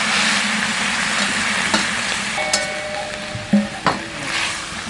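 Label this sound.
frying pan sizzle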